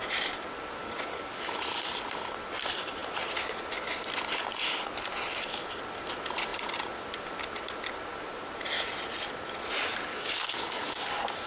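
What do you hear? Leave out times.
A sheet of origami paper being handled and folded by hand: irregular crinkling, sliding and creasing sounds as it is worked and opened out flat.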